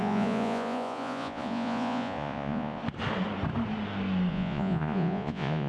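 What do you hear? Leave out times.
Open-cockpit sports-prototype race car engine revving up and dropping back several times as the car accelerates and slows through a cone slalom, with a few sharp cracks between the revs.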